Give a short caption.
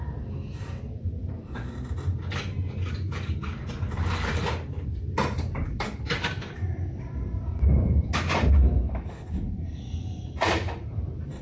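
Gymnastics gym ambience: scattered knocks and thuds of people training, over a low steady rumble.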